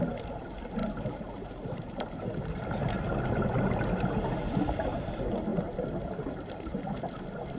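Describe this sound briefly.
Scuba diver breathing underwater, heard through a camera's underwater housing.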